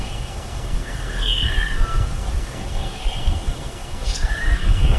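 Several short, high chirping animal calls, a few to the second at times, over a steady low rumble, with a brief sharp click about four seconds in.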